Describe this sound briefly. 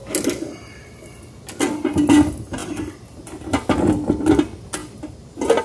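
Short clicks and knocks of an outdoor RV receptacle box and its conduit being handled and fitted together, coming in several small clusters.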